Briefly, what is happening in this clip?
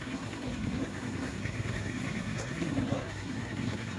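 Massey Ferguson 240 tractor's three-cylinder diesel engine running steadily while driving.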